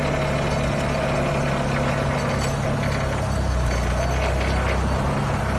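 Propane-fuelled Yale forklift's engine running steadily as the forklift drives slowly, with a deeper note coming in a little past halfway.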